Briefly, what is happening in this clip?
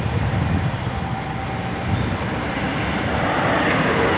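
A jet airliner passing low overhead.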